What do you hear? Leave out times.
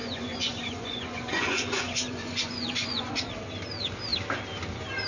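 Birds chirping over and over, each call a short note falling in pitch.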